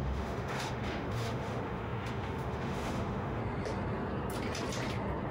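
A dull thump as a painted canvas panel is set upright against a wall, followed by a few faint light clicks and taps of handling over low room noise.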